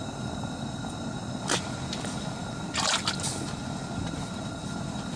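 A single sharp click about one and a half seconds in, then a brief wet splash and dripping as a perch on the line is lifted from the ice hole and handled, over a steady low hum in the ice shelter.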